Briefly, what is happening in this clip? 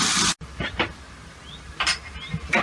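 T-bone steak and chicken breasts sizzling on a gas grill's grate.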